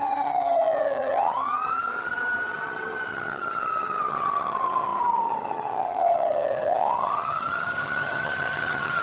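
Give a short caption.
Fire engine siren wailing: the pitch falls slowly.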